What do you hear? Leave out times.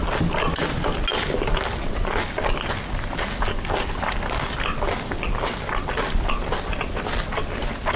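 Close-miked chewing and biting as a person eats jajangmyeon made with chewy glass noodles in black bean sauce, with many small wet clicks and crunches.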